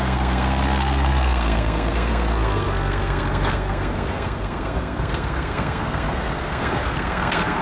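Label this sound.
diesel engine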